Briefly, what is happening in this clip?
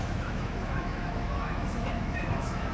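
Outdoor ambience: a steady low rumble with faint voices of people talking.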